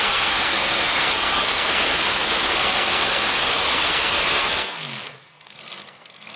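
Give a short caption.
Supercharged engine of a modified two-wheel-drive pulling truck at full throttle under sled load.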